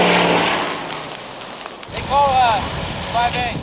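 A low-flying four-engine air tanker passing overhead. Its engine noise is loud at the start and fades away over about two seconds. A voice is heard briefly near the end.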